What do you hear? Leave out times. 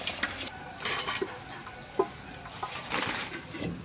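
Stainless-steel bowls, plates and a wire skimmer clinking and knocking against each other, in scattered sharp clatters with a few longer scraping stretches.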